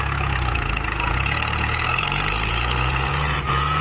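Tractor diesel engines labouring under heavy load in a tractor tug-of-war. The engine note rises slightly about two seconds in, and a short high-pitched tone sounds near the end.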